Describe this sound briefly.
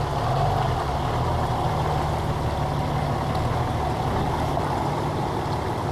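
Water running over a rock creek crossing.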